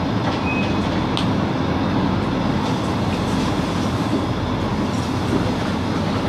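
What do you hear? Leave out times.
NS VIRM double-deck electric train running along the line, heard from the driver's cab: a steady rumble of wheels on rail.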